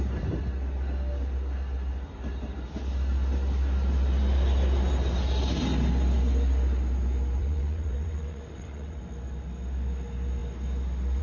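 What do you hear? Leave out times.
Long Island Rail Road diesel push-pull train approaching and passing close by, with a steady low rumble.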